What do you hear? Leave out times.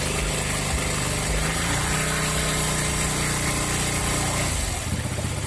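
KTM Duke 200's single-cylinder four-stroke engine running, revved during a charging-system test.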